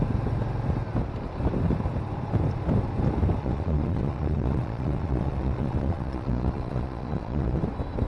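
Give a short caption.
A motorcycle engine running under way.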